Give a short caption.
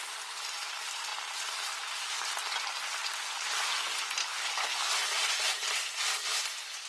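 Chicken wings sizzling and crackling in a frying pan as their sweet soy glaze boils down and thickens, with chopsticks turning the wings.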